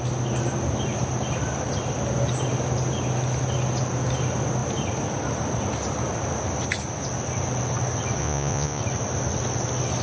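Insects trilling in a steady, continuous high-pitched drone over a low, even background hum, with a few faint ticks.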